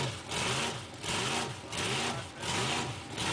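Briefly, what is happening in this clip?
An SUV's engine is revved in short, even bursts, about eight in a row, each one rising and falling in pitch. It is stuck in a deep mud rut, and its wheels spin in the mud on each burst.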